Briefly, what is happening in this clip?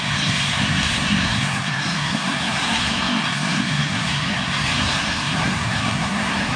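Massey Ferguson tractor running under load with a front-mounted Fella disc mower spinning as it mows grass: a steady engine drone under a loud rushing hiss.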